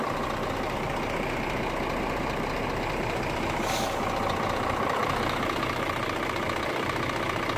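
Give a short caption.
Scania P410 tractor unit's diesel engine idling steadily.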